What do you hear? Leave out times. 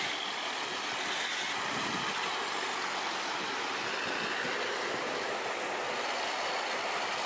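Heavy trucks running by in a steady wash of engine and tyre noise.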